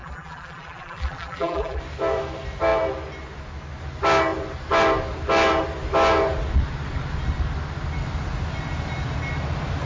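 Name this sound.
diesel locomotive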